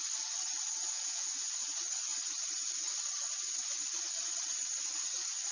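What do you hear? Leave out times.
Airless paint spray gun spraying paint onto a wall: a loud, steady high hiss from the spray tip, held without a break.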